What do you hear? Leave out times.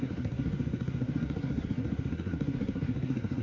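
KTM 350 EXC-F's single-cylinder four-stroke engine idling steadily.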